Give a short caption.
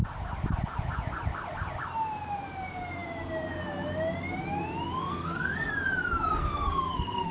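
Fire engine siren approaching: first a distant, fast-warbling siren.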